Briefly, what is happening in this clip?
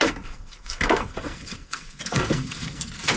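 Split firewood sticks knocking and clattering against one another as they are picked up and stacked by hand, with a string of irregular sharp wooden knocks.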